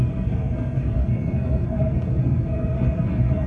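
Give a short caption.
A few footsteps on stairs.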